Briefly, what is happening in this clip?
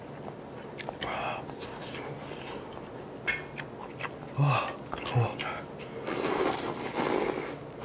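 Close-miked eating of spicy instant ramyeon noodles and green onion kimchi: several long, noisy slurps of noodles.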